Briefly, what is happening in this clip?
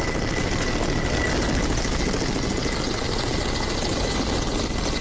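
Loud, steady aircraft engine noise with a thin, high, steady whine running through it.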